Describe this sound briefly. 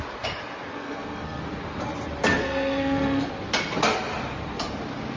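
Polar 76 EM guillotine paper cutter working.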